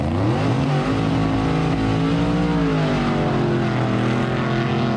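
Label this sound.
race car engine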